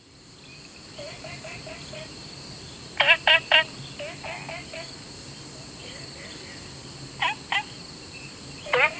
桃米巷, 桃米里, Puli Township - Frogs chirping
Sound of insects, Frogs chirping
Zoom H2n MS+XY
Puli Township, 桃米巷9-3號, 10 August